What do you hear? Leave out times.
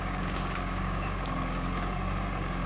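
JCB 3DX backhoe loader's Kirloskar diesel engine running steadily as the backhoe arm digs and drags out tree roots, the engine note shifting up and down under hydraulic load. Occasional light knocks sound over it.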